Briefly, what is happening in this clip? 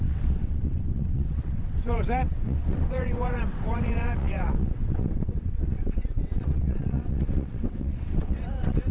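Wind buffeting the microphone of a racing sailboat heeled upwind, with water rushing and splashing along the hull.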